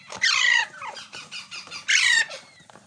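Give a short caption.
Indian ringneck parakeets calling.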